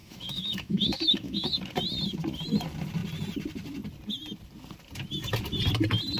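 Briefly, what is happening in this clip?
Racing pigeons cooing in low, repeated phrases that stop and start with a few quiet gaps.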